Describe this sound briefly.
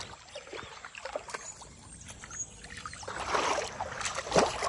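Footsteps wading through shallow river water, a run of irregular splashes and sloshes.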